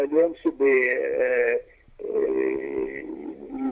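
A voice speaking in a radio broadcast recording, with long drawn-out vowels.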